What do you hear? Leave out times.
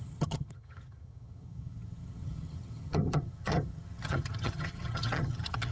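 Knocks and clicks of a metal roof rail and its mounting hardware being handled and set against a pickup truck's roof, a few sharp strikes spread irregularly over a low steady rumble.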